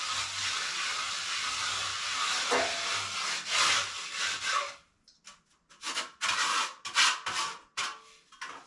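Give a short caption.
A hand float rubbing over freshly applied cement render, smoothing the surface: a continuous gritty scraping, broken by a few short pauses between strokes.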